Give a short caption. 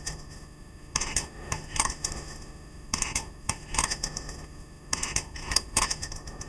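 Hipp-toggle pendulum clock mechanism clicking.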